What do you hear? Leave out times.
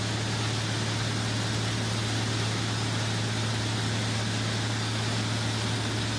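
Machinery running steadily, with a strong low hum over a broad rushing noise.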